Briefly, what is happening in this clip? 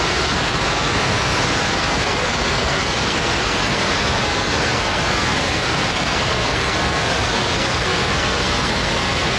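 Rushing water, a steady even noise that does not let up.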